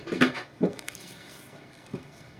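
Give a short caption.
Irregular knocks, taps and scrapes of flat-pack desk panels and fittings being handled and worked into place by hand.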